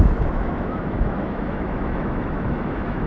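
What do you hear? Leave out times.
Wind buffeting the microphone over a steady low rumble.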